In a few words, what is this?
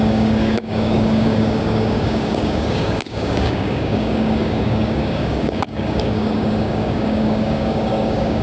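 hum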